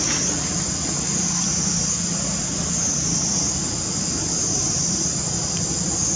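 Steady insect chorus, a high buzzing that swells and fades in slow waves, over a low steady hum.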